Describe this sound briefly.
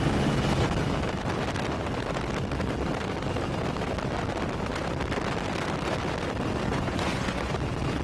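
Steady drone of a piston aircraft engine in flight, largely buried under heavy wind buffeting on the microphone.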